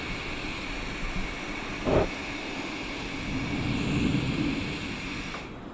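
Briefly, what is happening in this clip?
TIG welding torch on a titanium tube.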